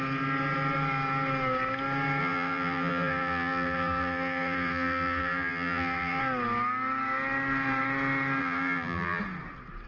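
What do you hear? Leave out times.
Ski-Doo Summit 800 two-stroke snowmobile engine pulling hard up a steep powder chute.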